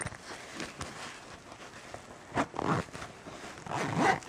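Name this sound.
zipper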